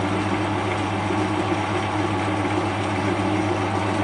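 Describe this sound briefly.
Metal lathe running with a twist drill in the tailstock chuck boring out the centre of a brass fitting: a steady motor hum with cutting noise over it.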